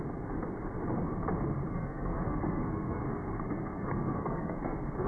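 A thin stream of coffee drink pouring into a tall glass, played back in slow motion so it comes out as a faint, deep, blurred rumble with scattered soft ticks.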